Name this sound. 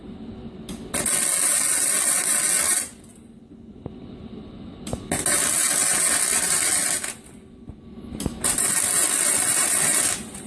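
MIG welder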